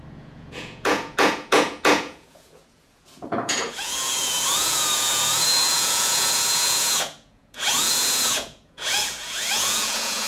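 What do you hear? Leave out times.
Cordless drill boring holes into plywood. It starts with a few quick trigger blips.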